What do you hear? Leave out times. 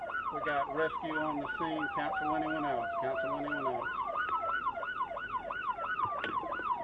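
Emergency vehicle sirens sounding together.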